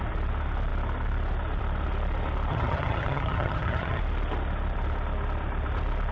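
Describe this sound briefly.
1957 Massey Ferguson 35's 2.3-litre four-cylinder diesel engine running steadily while the tractor pulls a two-furrow plough.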